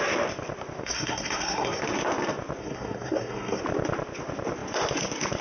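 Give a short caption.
A ferret digging through snow in a plastic tub: a fast run of scratching and crunching as its claws scrabble at the snow.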